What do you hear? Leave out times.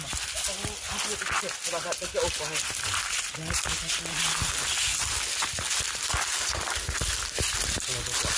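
People walking through dry bush: footsteps and brushing against dry twigs and grass make scattered light crackles and snaps. Low voices speak quietly now and then.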